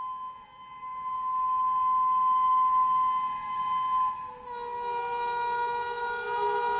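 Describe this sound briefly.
Vande Bharat Express electric trainset sounding its horn in one long continuous blast as it approaches at speed.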